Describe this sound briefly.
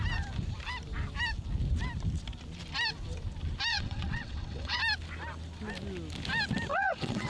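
A flock of snow geese calling, with many short calls overlapping and coming thick and fast throughout, over a low steady rumble.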